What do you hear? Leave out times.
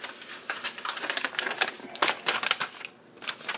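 A package and its contents being handled: irregular sharp clicks and taps over light rustling.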